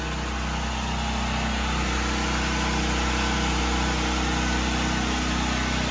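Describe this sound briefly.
Steady drone of small engines running.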